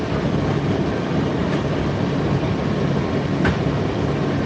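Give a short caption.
Indesit IDC8T3 condenser tumble dryer running mid-cycle: a steady low hum from the motor and fan as the drum turns. A few sharp clicks or taps sound at scattered moments.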